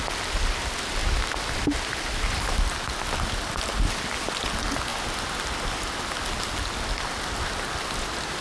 Union St, Newcastle upon Tyne, UK - Ouseburn/City Stadium
Walking Festival of Sound
13 October 2019
Sound of train and rain